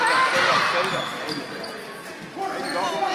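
A basketball being dribbled on a hardwood gym floor, with players and spectators calling out in the large, echoing gym.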